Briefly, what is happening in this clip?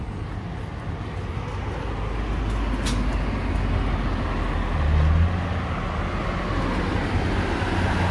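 Road traffic.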